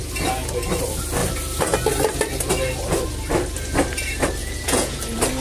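Food sizzling in a wok while a utensil stirs and scrapes against the pan in repeated strokes.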